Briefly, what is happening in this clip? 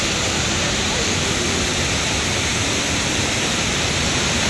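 Steady rush of the Kravice waterfalls, an even wash of falling water at a constant level, with faint distant voices now and then.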